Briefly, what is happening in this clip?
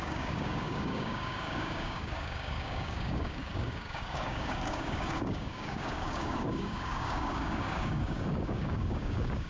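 A moving vehicle's engine running under heavy wind rush on the microphone.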